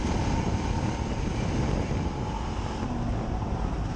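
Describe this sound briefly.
Dirt-track race car's engine heard from inside the cockpit at racing speed, a loud steady run over a heavy low rumble.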